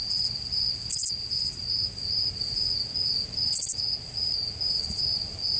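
Crickets chirping in a steady, pulsing trill, with two short, higher-pitched hissing bursts about half a second in and again about three and a half seconds in.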